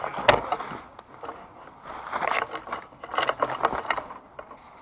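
Leaves, twigs and clothing brushing and crackling as a person pushes through woodland undergrowth, with one sharp snap about half a second in and bursts of rustling a few seconds later.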